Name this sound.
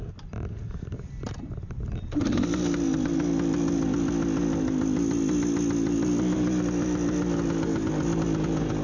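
motorcycle engine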